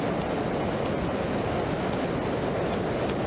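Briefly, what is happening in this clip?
Performance powerboat running at speed on open water: a steady, loud rush of wind, water and engine noise with no change in level, heard from its deck.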